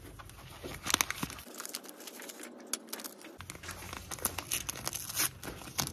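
Small paper sachets crinkling and rustling in the hands in short, irregular bursts, with light taps as baking powder is shaken out into a glass bowl.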